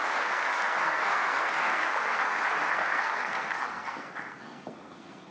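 An audience applauding, steady for about four seconds and then dying away.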